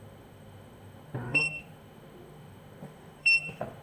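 RENPHO RP-FMO79R foot massager's touch control panel beeps twice, about two seconds apart, as its buttons are pressed, each beep with a soft knock. A faint steady hum runs underneath.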